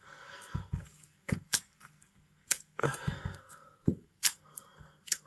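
Clear acrylic stamp block handled and pressed down onto cardstock on a craft mat: a scatter of light clicks and knocks at uneven intervals, with a little soft rubbing.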